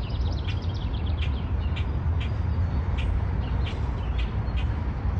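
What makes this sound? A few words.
songbird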